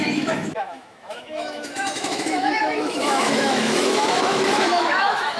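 Several people talking at once in the background, with no single clear voice; a brief drop in level about half a second in, then the chatter picks up again.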